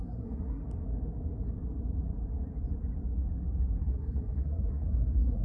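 Steady low rumble of motor traffic as sound pollution over open water, growing slightly louder towards the end, with a few faint short high chirps over it.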